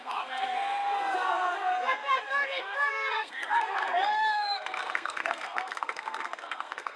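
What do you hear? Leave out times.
Many voices on a football sideline shouting and calling out at once, overlapping throughout.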